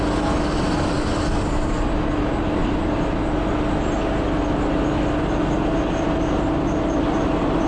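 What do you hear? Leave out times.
Heavy plant at work: a Hidromek HMK 640 wheel loader and a tracked Terex Finlay screening plant running together.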